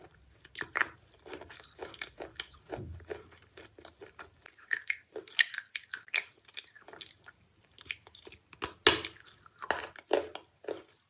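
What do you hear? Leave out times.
A person chewing and crunching a crisp brown snack close to the microphone, with many irregular crackling bites and chews.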